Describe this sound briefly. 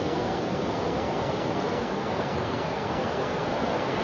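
Ocean surf washing steadily.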